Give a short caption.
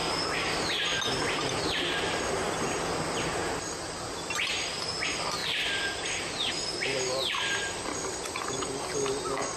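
A bird calling.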